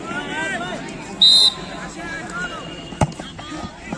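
A referee's whistle gives one short, steady blast about one and a half seconds in, signalling that the penalty may be taken, over the chatter of onlookers. A single sharp knock comes near the end.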